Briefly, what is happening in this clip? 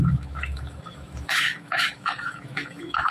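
Wet ground masala being scraped from a small dish into an aluminium cooking pot.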